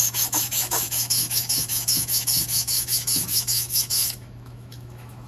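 Strip of abrasive cloth pulled back and forth around a small engine's metal output shaft, shoe-shine style, to clean and dress the shaft: a fast, even rasping of about five strokes a second that stops suddenly about three and a half seconds in.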